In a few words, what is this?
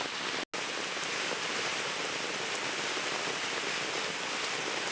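rain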